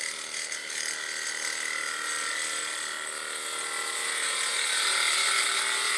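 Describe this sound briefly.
Wood lathe spinning a wooden blank while a gouge cuts it: a steady hissing shaving sound over the hum of the lathe motor.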